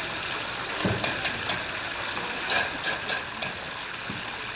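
Steady hiss of chicken deep-frying in hot oil. A low thump comes about a second in, followed by a few small clicks and then several sharp metal clatters near the middle.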